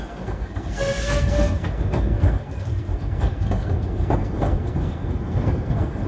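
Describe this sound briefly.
Steam train carriage running along the track: a steady low rumble with irregular clicks from the wheels and rails.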